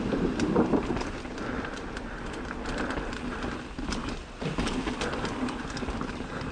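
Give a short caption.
Mountain bike rolling down a rough trail: steady tyre and rolling noise with frequent rattling knocks from the bike over the bumps.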